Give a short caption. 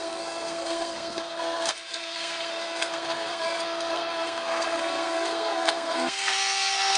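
Yanmar mini excavator running with a steady hydraulic whine while its hydraulic jaw attachment crushes brick walls and a concrete staircase, with masonry cracking and broken bricks clattering down.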